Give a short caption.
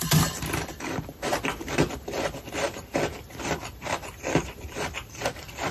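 Close-up chewing and crunching of humidifier freezer frost: a steady stream of small crackling crunches.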